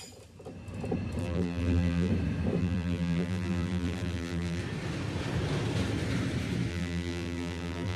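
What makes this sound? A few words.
freight train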